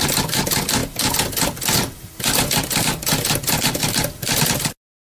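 Typewriter typing: a quick run of rapid keystroke clicks with a brief pause about halfway, stopping abruptly about four and a half seconds in.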